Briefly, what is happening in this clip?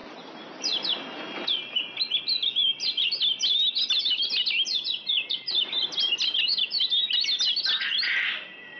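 Kecial kuning (Lombok yellow white-eye) singing.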